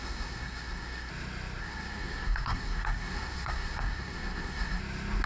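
Can-Am ATV engine running steadily at low trail speed, with a handful of sharp knocks and clacks from about two and a half seconds in, the loudest two close together near the end.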